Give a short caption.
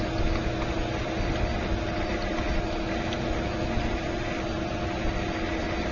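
A steady droning hum with two held low tones over a even hiss, unchanging throughout.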